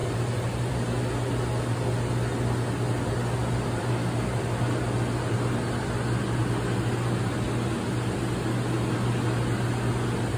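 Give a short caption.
Hydromassage bed running.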